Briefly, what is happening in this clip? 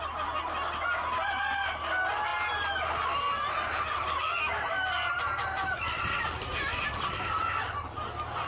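A flock of chickens clucking and cackling continuously in a chicken house, with a few sharp knocks scattered through.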